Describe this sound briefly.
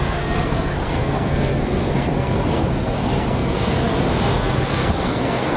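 Ocean surf washing onto a sand beach, mixed with wind noise on the microphone: a continuous, even rush without breaks.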